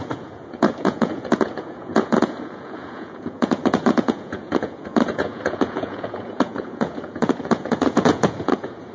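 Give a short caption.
Aerial fireworks display: a barrage of sharp shell bursts and bangs, coming in dense clusters with short lulls between, each bang trailing off in echo.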